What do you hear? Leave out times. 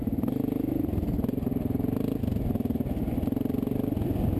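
1989 Honda XR600's single-cylinder four-stroke engine running under load on a dirt trail, its pitch rising and falling as the throttle is opened and closed.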